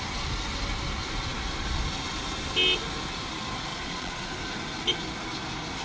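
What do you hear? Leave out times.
A helicopter on the pad running with its main rotor turning slowly, a steady mechanical rumble and hiss.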